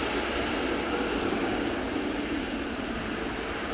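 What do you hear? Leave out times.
Airbus A400M Atlas's four turboprop engines with eight-bladed propellers, as the transport aircraft comes in to land and rolls out along the runway.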